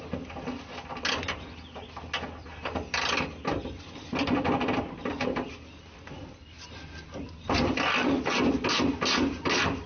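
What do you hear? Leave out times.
Ratchet wrench clicking in short back-and-forth strokes as it undoes a rusty nut on a rear shock absorber's upper mounting stud.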